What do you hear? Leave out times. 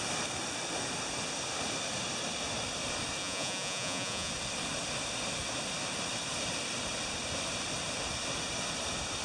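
Waterfall pouring steadily into its plunge pool, a constant loud rush of water, running full after rain.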